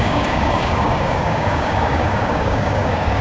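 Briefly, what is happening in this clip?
PKP Intercity ED160 Stadler FLIRT electric multiple unit passing close by, its wheels rolling on the rails with a steady, loud, even noise.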